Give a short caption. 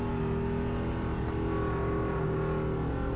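Full-bolt-on Audi S3 8Y's turbocharged 2.0-litre four-cylinder running hard under acceleration, heard from inside the cabin.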